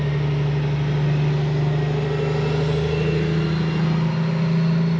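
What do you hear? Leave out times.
A vehicle engine runs steadily at idle.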